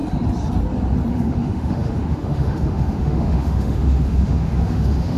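Steady low rumble of city road traffic heard across the water.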